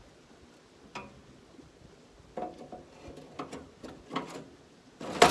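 A series of short knocks and clicks, irregular and unhurried, with one louder clatter near the end.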